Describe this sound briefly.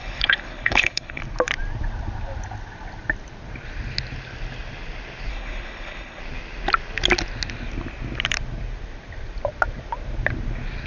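Shallow river water flowing and sloshing around a camera at the waterline, with sharp knocks and splashes several times.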